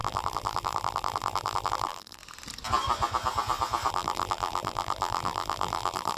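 Elite Force Beretta ARX 160 airsoft electric gun firing full-auto: a rapid, even rattle of shots for about two seconds, a short break, then another long burst from about two and a half seconds in.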